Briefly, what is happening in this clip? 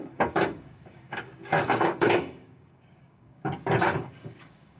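Knocks and rattles from hand work on the top of a 200cc motorcycle engine's cylinder head.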